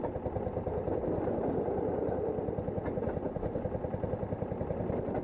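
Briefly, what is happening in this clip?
Rail speeder's engine running steadily as the motorcar travels along the track, with a few clicks from its steel wheels crossing rail joints.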